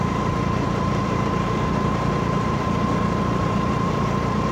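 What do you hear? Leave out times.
A vehicle engine runs steadily while driving along a road.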